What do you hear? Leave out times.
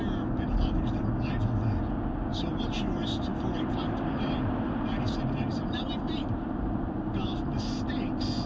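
Steady road and engine noise inside a car cruising on a freeway at about 68 mph, with indistinct voices running through it.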